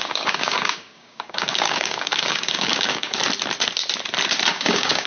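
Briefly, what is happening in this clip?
Clear plastic packaging film crinkling and crackling as hands pull and tear it open.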